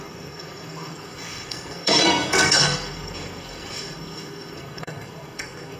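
A steel ladle knocks against a metal cooking pot twice in quick succession about two seconds in, each knock ringing briefly, as cracked wheat is stirred into the chicken and masala. A faint steady hum runs beneath.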